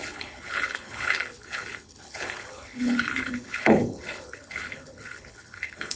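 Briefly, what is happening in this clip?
Peanuts rattling and scraping against a non-stick frying pan as they are stirred with a silicone spatula, in irregular bursts.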